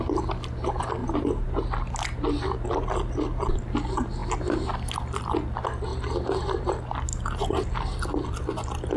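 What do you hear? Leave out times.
Close-miked chewing and biting of spicy chicken gizzard curry with rice and lettuce salad: a continual run of wet mouth clicks and crunches, with a spoon now and then against the steel plate.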